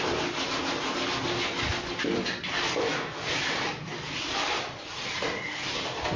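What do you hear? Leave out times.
Mason's trowel scraping and smoothing wet cement mortar on a concrete counter slab, in repeated irregular strokes.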